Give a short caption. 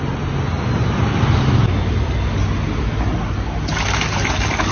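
Steady street and traffic hum.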